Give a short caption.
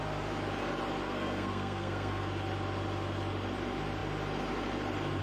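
Diesel engine and hydraulics of a bucket-loading machine running steadily under load as the arm raises a full bucket, the engine note stepping up and down in pitch several times.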